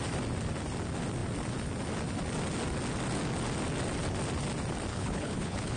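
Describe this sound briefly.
Honda TMX 125's single-cylinder four-stroke engine running steadily at high revs, around 6,000 rpm, at highway speed of about 110 km/h. Wind rushes over the microphone throughout.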